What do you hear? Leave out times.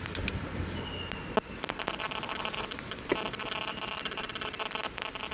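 Crinkling plastic: scattered sharp clicks.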